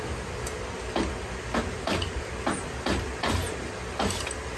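Sharp metallic clicks, about eight at irregular intervals, from a Harley-Davidson Twin Cam 96 engine being turned over by hand with new Screaming Eagle cams fitted, checking that nothing hits.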